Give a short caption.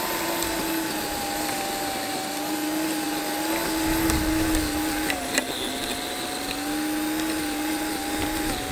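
Small electric tiller's motor whining steadily as its tines churn through grass, weeds and wood-chip mulch in a raised bed.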